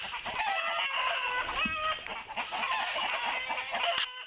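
Chickens squawking and clucking, many short calls overlapping, with a brief sharp rustle about four seconds in.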